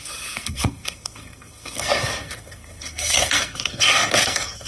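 Pages of a thin paperback picture book being turned by hand: faint paper rustling with a few crisp flicks, busiest in the second half.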